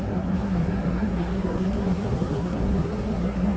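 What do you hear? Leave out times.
Motor yacht's diesel engines running at low power while manoeuvring astern into a berth.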